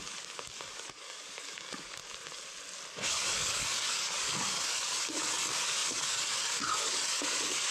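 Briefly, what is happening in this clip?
Buffalo meat frying in hot oil in a cooking pot, a steady sizzle.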